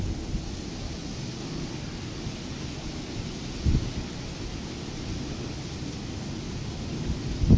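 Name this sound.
wind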